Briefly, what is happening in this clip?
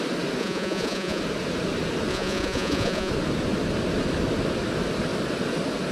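Surf breaking on a shingle beach as a steady rush.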